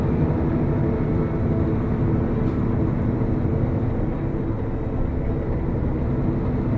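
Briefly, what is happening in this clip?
Steady engine drone with several held humming tones.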